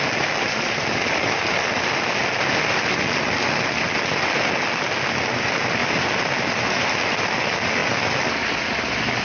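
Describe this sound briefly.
Heavy rain pouring steadily, with water streaming off the edge of an umbrella held overhead.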